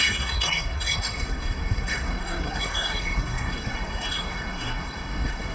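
Wind chimes tinkling with short, high ringing notes, a flurry in the first second or so and then scattered notes, over a steady low rumble of storm noise.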